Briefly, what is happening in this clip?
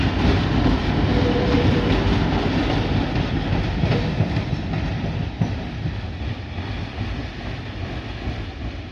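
Taiwan Railways diesel shunting locomotive running on its own past at close range.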